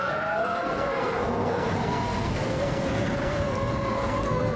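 Roller coaster riders screaming, several long wavering voices overlapping, over the steady rush and rumble of the Expedition Everest coaster train running along its track.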